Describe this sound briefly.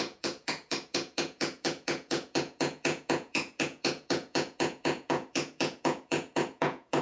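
Small mallet tapping a hand-cut dovetail joint together, the tail board being driven into the pin board.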